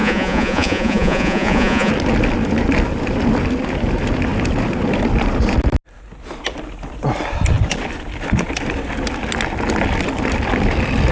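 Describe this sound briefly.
Mountain bike ridden fast along a dirt forest trail: a loud, steady rumble of tyres on the ground, with clicks and knocks from the bike over rough ground.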